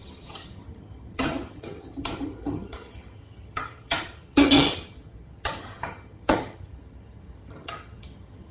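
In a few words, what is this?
cooking utensils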